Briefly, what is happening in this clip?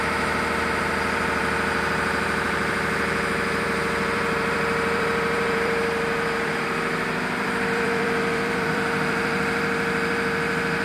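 A tug's large inline multi-cylinder marine diesel engine idling steadily with a loud, even hum, heard up close inside the engine room.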